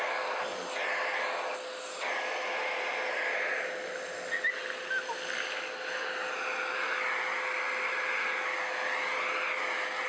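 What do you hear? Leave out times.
Vacuum cleaner running steadily with a constant whine, its suction hiss shifting as the hose's brush nozzle is drawn over a toddler's hair.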